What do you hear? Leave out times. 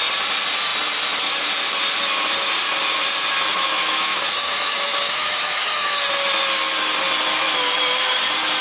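Dnipro-M DSE-24DS corded electric chainsaw, 40 cm bar, mounted on a homemade frame sawmill, running steadily while it rips lengthwise through a walnut log.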